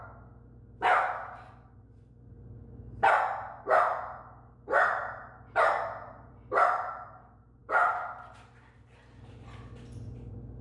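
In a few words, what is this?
dog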